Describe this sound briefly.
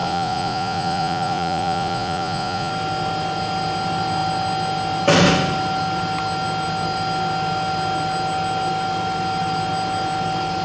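Lab melt spinning machine running with a steady hum carrying several fixed tones from its winding and traversing drive and fans.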